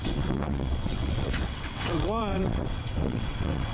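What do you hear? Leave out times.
Caterpillar 988 wheel loader's diesel engine running steadily under load while it holds a CAT D9H dozer up off the ground, with a steady high whine over the rumble.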